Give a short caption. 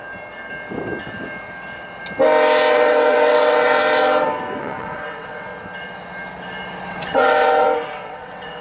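GE ES44AC diesel locomotive approaching and sounding its chime horn.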